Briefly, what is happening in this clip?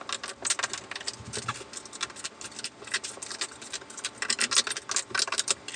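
Sped-up clicking and clattering of plastic T-Lock tile-leveling base plates and wedges being set and pushed in between porcelain floor tiles: a dense, rapid run of small plastic clicks and taps with no pause.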